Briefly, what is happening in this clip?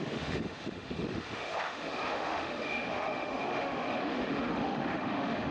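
Twin jet engines of an Airbus A330 airliner at takeoff power as it climbs out after liftoff: a loud, steady jet noise.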